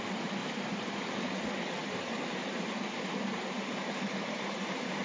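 Shallow mountain creek flowing over rock: a steady, even rush of water.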